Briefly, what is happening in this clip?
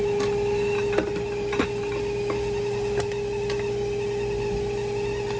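A steady, pitched machine hum runs throughout.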